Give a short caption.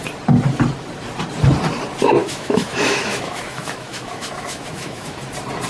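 A cat being handled and stroked in a plastic cat bed.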